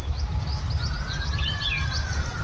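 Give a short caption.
Outdoor farmland ambience: several birds chirping in short, scattered calls over a low, steady rumble.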